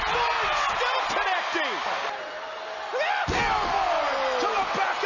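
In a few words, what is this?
body slam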